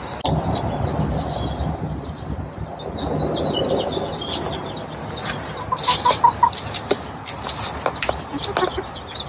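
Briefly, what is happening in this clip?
Backyard hens, Barred Plymouth Rock and Black Star, clucking softly, a short run of quick notes, while pecking and scratching at flattened cardboard on the ground.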